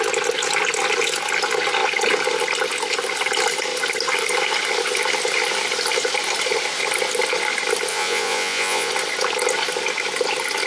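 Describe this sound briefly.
Outdoor ambience of water trickling from a bamboo spout into a small stone pond, with birds chirping.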